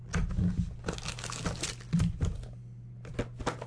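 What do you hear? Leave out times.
A trading-card box and pack being opened by hand.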